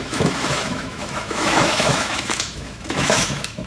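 Packaging rustling and crinkling as items are handled and lifted from a subscription box, with a few soft knocks.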